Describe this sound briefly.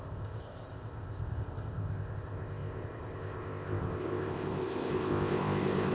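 A motor vehicle passing.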